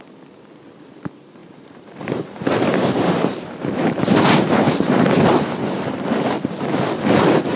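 Uneven rustling and buffeting noise on a microphone, coming in about two seconds in after a near-quiet start.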